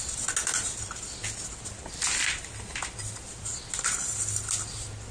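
Wooden stirring stick tapping and scraping against a small plastic cup and a glass tumbler while two-part silicone rubber is scraped out and mixed: irregular light clicks and a few short scrapes.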